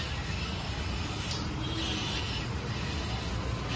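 Gas hissing from the valve fitting of a small 3-litre LPG cylinder as it is being refilled. The hiss swells and eases about every two seconds over a steady low rumble.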